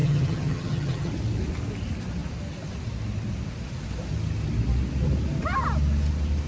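Wind buffeting the microphone: a heavy, uneven low rumble that swells and fades. A brief rising call cuts through about six seconds in.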